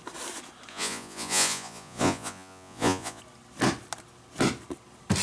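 Leather catcher's mitt being handled with a soft rustle, then its pocket struck by a hand in a run of sharp slaps just under a second apart, from about two seconds in.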